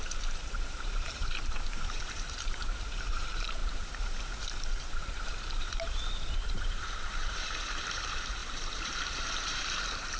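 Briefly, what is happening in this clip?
Kayak paddle strokes in calm water: the blade dipping in and dripping, with small irregular splashes and trickles.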